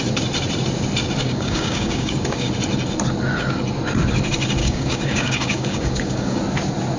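Small soft brush scratching over the cooling fan and plastic chassis of a Lenovo IdeaPad Z40-70 laptop as dust is brushed out of it, in quick light strokes. One louder knock comes about halfway through.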